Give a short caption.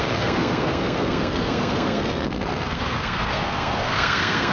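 Rushing freefall wind buffeting the camera microphone during a tandem skydive.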